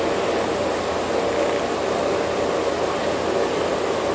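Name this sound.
hum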